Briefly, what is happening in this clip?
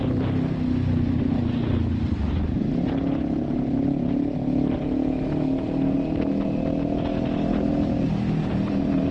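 Kawasaki Ninja 400's parallel-twin engine pulling away and shifting through the gears: its pitch climbs and falls back several times.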